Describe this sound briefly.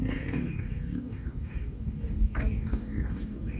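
A flock of waterbirds calling faintly across open water: a scatter of short calls, some pitched and a few gliding, over a low rumble of wind and water.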